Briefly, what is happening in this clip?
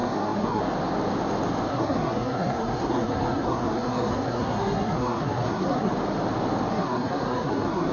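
Heavy diesel engines running steadily, a continuous deep drone that holds the same pitch throughout.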